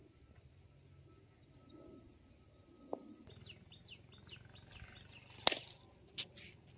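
A cricket bat strikes a leather ball with one sharp knock about five and a half seconds in, followed by a lighter knock. Birds call throughout: a run of quick chirps, then a series of short falling whistles.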